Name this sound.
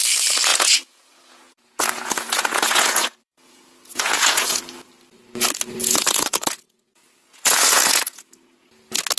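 car tyre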